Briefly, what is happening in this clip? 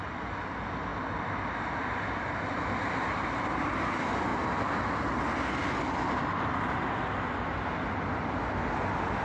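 Road traffic.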